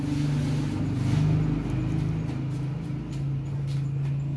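A steady low mechanical hum that wavers slightly in pitch, with faint clicks as wires and a connector are handled.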